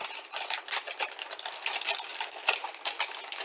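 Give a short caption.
Clear plastic bag crinkling and rustling as it is handled with plastic model-kit sprues inside.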